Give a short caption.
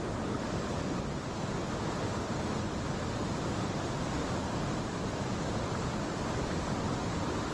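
Steady rushing of river water flowing over stones, an even, unbroken noise.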